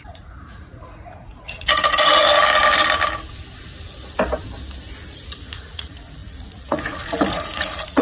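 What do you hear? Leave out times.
Peanuts frying in hot oil in a nonstick pan.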